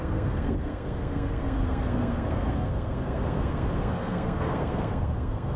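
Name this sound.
wind noise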